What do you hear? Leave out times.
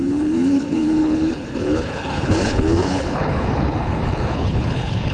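Dirt bike engine revving up and down while riding a trail, its pitch rising and falling again and again.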